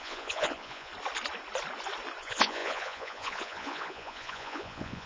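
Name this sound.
water lapping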